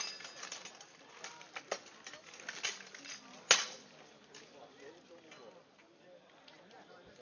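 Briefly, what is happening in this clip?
Steel swords and plate armour in a bout of armoured knightly combat.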